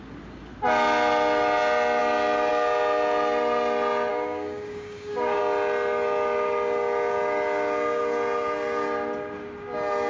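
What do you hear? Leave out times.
A diesel freight train rumbles, growing slowly louder.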